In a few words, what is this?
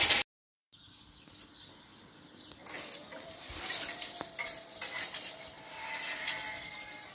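train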